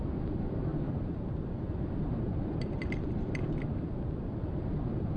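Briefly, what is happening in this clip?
Steady low drone of an aircraft cabin.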